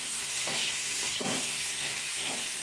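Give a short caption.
Dried meat and tomato sizzling in a frying pan.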